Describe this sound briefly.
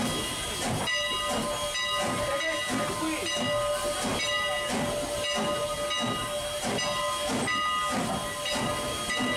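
Steam locomotive Canadian National 89 hissing steam as it moves.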